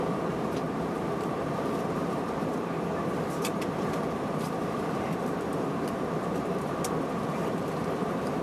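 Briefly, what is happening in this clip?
Steady cabin noise of an airliner in flight: engine drone mixed with the rush of air past the fuselage.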